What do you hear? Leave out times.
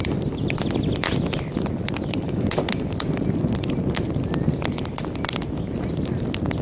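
Log fire crackling in a fireplace: irregular sharp pops and snaps over a low, steady rush of burning.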